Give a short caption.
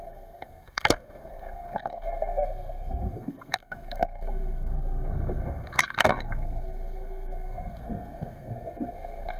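Water gurgling and rushing around an action camera held underwater, with a steady hum throughout.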